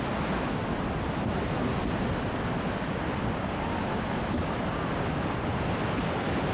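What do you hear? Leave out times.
River whitewater rushing and churning around a raft just below a big rapid: a steady, loud rush of water.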